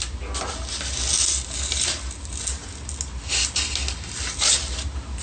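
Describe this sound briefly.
Blue painter's tape being peeled off a foam model seaplane float: an irregular run of crackling rips and rustles, strips pulled away one after another.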